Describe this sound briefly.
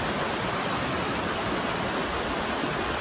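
Steady rushing of a fast-flowing mountain stream over rapids, an even wash of water noise with no breaks.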